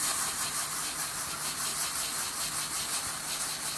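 Granulated sugar trickling through a plastic funnel into a glass bottle: a faint, steady hiss.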